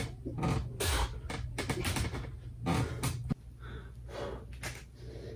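A man breathing hard in short, forceful breaths while straining through lever pull-ups, about one a second, over a low steady hum that cuts off about three and a half seconds in; softer breaths follow.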